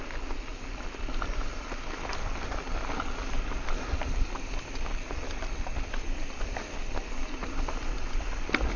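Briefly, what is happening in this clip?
Mountain bike riding over a dirt forest trail.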